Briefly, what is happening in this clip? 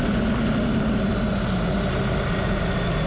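Honda parallel-twin motorcycle engine running steadily while riding along.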